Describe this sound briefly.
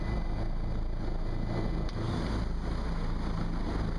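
Bell 407 helicopter running on the helipad, its turbine and rotor making a loud steady noise, heard from inside the cabin.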